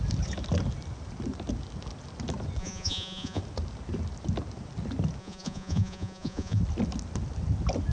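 Irregular soft knocks and bumps, with scattered light clicks and a brief high chirp about three seconds in.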